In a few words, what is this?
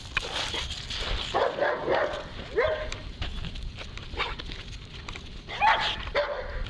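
dog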